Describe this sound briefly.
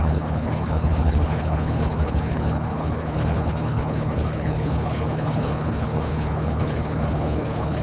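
Tractor engine running steadily under load while driving a haybob that rakes hay into windrows.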